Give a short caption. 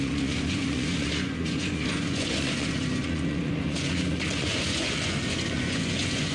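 Diesel engine of compact earthmoving equipment running steadily under working load.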